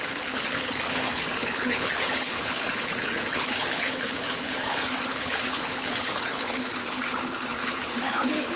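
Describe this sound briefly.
Bath tap running hard into a filling bathtub, water pouring into bubble-bath foam with a steady rush.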